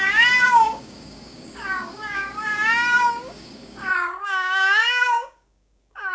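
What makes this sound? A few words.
cat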